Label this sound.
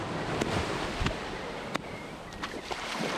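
swim fin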